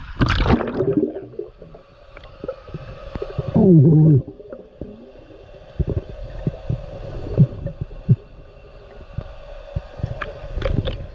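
Action camera going under pond water with a splash about half a second in, then muffled underwater gurgling and scattered knocks as a diver handles submerged fish-habitat structures. A brief low moan that falls in pitch comes around three and a half seconds in, and a steady low hum starts near the end.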